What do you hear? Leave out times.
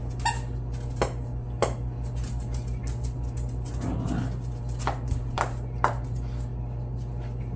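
Two small dogs scuffling over plush toys on a laminate floor: about nine sharp clicks and knocks scattered through, the first with a brief ringing ping, over a steady low hum.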